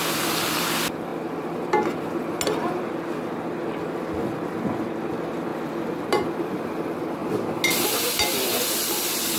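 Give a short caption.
Button mushrooms frying in sunflower oil in a small frying pan.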